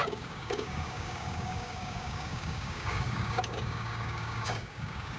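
Utility bucket truck's engine running steadily to drive the boom hydraulics as the jib is moved, with a few sharp metal knocks and a faint steady whine for a couple of seconds.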